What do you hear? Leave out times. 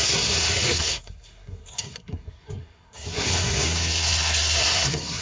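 Bauker 18V cordless drill drilling a hole into the thin metal of a tie-down point.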